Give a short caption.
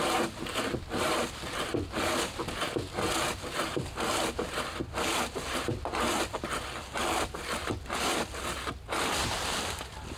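Bow saw cutting through a dead tree trunk: a steady run of rhythmic back-and-forth strokes, the blade rasping through the wood.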